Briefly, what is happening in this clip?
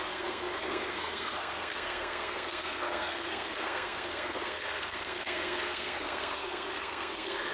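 Hot spring water running steadily into a wooden bathtub, an even splashing flow.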